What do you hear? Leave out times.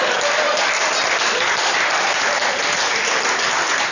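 Audience applauding.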